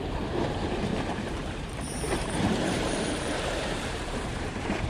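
Sea waves washing and splashing against the boulders of a rock breakwater, with wind rumbling on the microphone.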